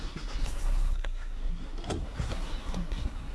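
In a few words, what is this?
car engine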